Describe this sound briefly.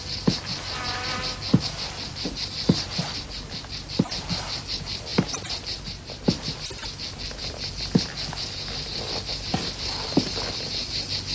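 Steady high-pitched insect chirping in a fast, even pulse.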